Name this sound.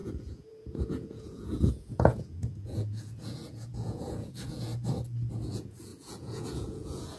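pastel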